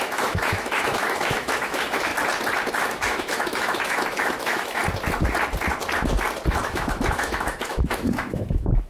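An audience applauding after a poetry reading, a dense patter of many hands clapping that stops suddenly at the end. A few low thumps come through in the second half.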